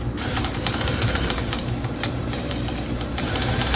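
Irregular ratcheting clicks and rattling as a cordless drill's chuck is tightened onto the shaft of a drill-mounted mini chainsaw attachment, starting about half a second in.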